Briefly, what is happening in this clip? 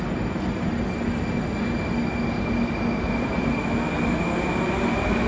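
Moscow Metro train accelerating along a station platform: a steady rumble from the wheels and running gear.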